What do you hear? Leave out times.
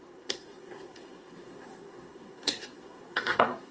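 Screwdriver tip clicking and scraping against the metal brush holder and cotter pin on a small electric motor's end plate: irregular sharp metal taps, some in quick little clusters, over a steady low hum.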